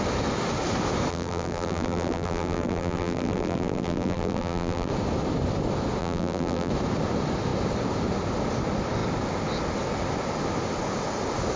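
Ocean surf washing up on a sandy beach, mixed with wind buffeting the microphone: a steady rushing noise.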